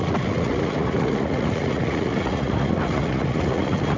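Motorcycle riding over a gravel dirt road: steady engine and road noise, with wind buffeting the microphone.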